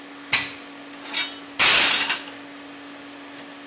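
Pieces of mild steel bar stock clanking against each other and the work surface as they are handled and laid out. There is a sharp knock, a lighter ringing clink a second later, then a louder clatter lasting about half a second, over a steady hum.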